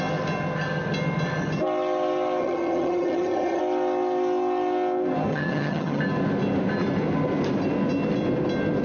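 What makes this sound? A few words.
locomotive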